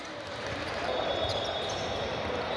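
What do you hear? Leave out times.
Basketball being dribbled on a hardwood gym floor, with sneakers squeaking on the court a few times and indistinct voices echoing in a large hall.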